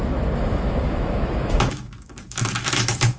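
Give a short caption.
Boiled egg rolled under a palm on a marble countertop.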